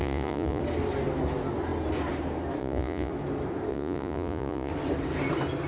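Mercedes-Benz Citaro G C2 articulated bus's engine idling with the bus standing still: a steady low hum with a few faint clicks.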